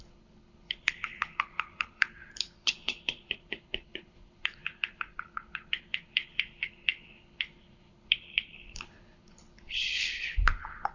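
Hair scissors snipping right at a binaural microphone in quick runs of sharp clicks. A brief rush of noise with a low thump comes near the end.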